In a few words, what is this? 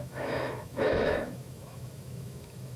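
breathing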